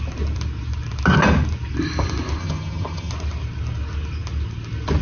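An enamel pan lid taken off a non-stick frying pan and set down with a clatter about a second in, followed by light scraping and a quieter knock near the end as a spatula works under a pancake in the pan.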